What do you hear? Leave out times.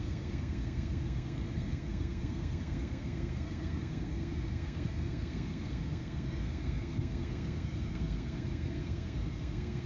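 Cabin noise of a Boeing 787-10 taxiing: a steady low rumble from the engines at idle and the aircraft rolling along the taxiway.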